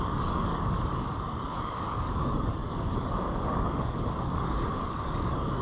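Surf washing up a beach and wind buffeting the microphone: a loud, steady rushing noise with a deep rumble.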